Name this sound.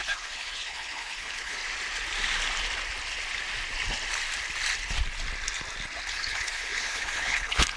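river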